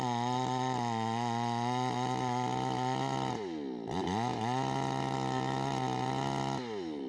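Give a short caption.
Chainsaw engine running at high speed with its bar cutting into a tree trunk near the ground.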